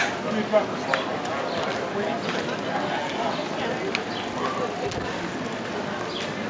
Provincetown, Ma, Commercial St., July 4th Weekend
Provincetown, Cape Cod, Commercial St.
3 July 2010, 16:30